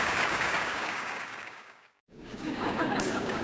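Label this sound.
applause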